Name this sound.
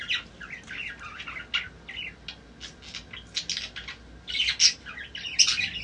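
parrot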